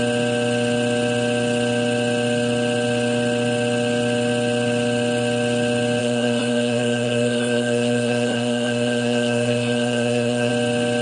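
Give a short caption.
Electric potter's wheel motor humming at one steady pitch as the wheel head spins.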